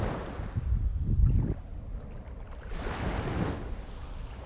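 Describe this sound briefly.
Small waves washing up onto a sandy beach in three swells of hiss, with wind buffeting the microphone in a low rumble underneath.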